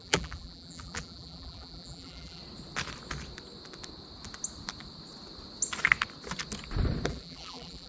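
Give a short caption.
A few sharp knocks and clicks of blue jays landing on a feeder tray and grabbing peanuts in the shell.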